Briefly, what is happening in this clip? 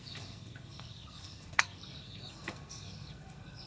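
Chickens clucking, with short high chirps of small birds, over a low steady hum. A few sharp metallic clicks.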